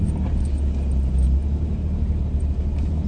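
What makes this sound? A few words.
pickup truck engine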